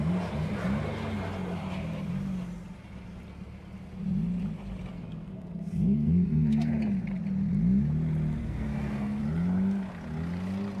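Mercedes-Benz Sprinter 315 CDI's four-cylinder diesel engine revving up and down again and again as the van is drifted on snow. It is loudest in the second half, as the van passes close by.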